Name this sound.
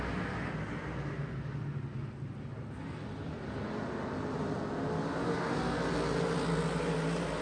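race car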